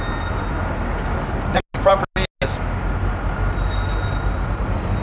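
Steady low rumble of road traffic, with a short burst of a man's voice about one and a half seconds in. The sound cuts out completely for brief moments a few times.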